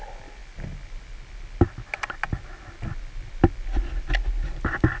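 Muffled underwater sound picked up through a GoPro's waterproof housing as a largemouth bass is held and handled by the lip: a steady low rumble of moving water, with a run of sharp clicks and knocks from about two seconds in that come thicker near the end.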